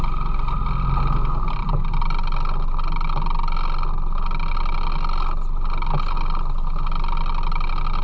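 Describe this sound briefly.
A rigid inflatable boat's engine running at a steady speed, heard from on board as a constant hum with a steady pitch.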